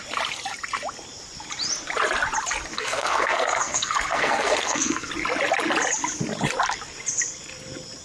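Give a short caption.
Water splashing and trickling off and on, with scattered clicks, while crabs are caught by hand. A few short high chirps sound over it.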